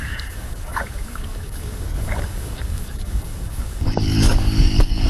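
Low rumbling wind noise on an action-camera microphone. About four seconds in it gives way to a louder, steady buzzing hum with many overtones and a few sharp clicks.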